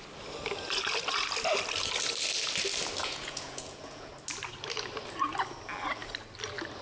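Water being squirted into a horse's mouth, held open by a metal dental speculum, then splashing and dribbling out: the mouth rinse that ends a dental float. A few small clicks are heard alongside.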